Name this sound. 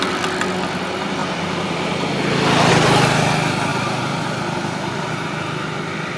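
motorbike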